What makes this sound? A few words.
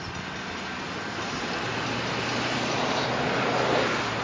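freight train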